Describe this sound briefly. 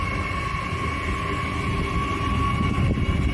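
Adelaide Metro 4000 class electric multiple unit running past, with a steady high whine over the low rumble of its wheels on the rails, the rumble swelling a few times.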